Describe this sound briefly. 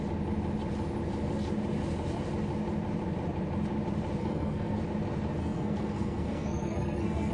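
Cummins ISL9 inline-six diesel engine of a 2011 NABI 416.15 transit bus running steadily with an even hum, heard from inside the bus.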